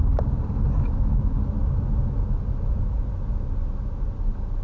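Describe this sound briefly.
Car driving on wet asphalt, heard from inside the cabin: a steady low engine and road rumble with tyre noise, and a few faint clicks.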